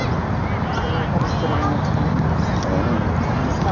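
Outdoor ambience of a youth football match: distant players' voices and short calls across the pitch over steady low background noise.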